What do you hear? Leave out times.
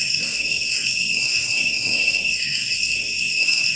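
Steady high-pitched drone of insects: several level tones that run on without a break or pulse.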